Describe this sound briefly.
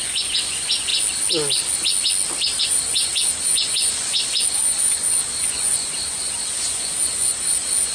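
Insects calling: a steady high-pitched pulsing buzz.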